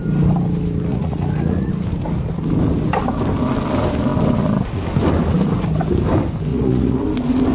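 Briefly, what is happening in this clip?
Bison grunting.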